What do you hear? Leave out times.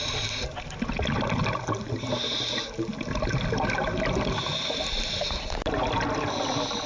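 Scuba diver breathing through a regulator underwater, exhaled air bubbling and gurgling out in repeated bursts.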